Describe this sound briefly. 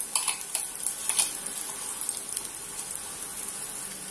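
Potato cutlets shallow-frying on an iron tawa over a gas flame turned up high to crisp them, a steady sizzle.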